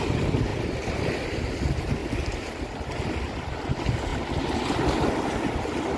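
Small sea waves washing and splashing against the rock boulders of a breakwater, a steady rushing with some wind buffeting the microphone.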